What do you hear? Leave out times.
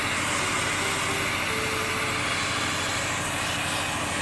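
Jeweler's blow torch burning with a steady rushing noise as it melts gold in a crucible.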